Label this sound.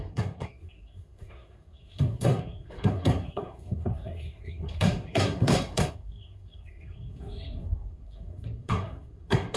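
hammer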